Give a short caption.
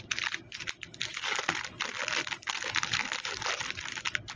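Thin clear plastic packaging bag crinkling as it is handled and opened.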